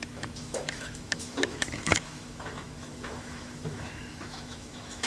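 Plastic water bottle crackling and clicking as it is handled after a drink: a run of sharp, irregular clicks in the first two seconds, a few fainter ones after, and one more near the end.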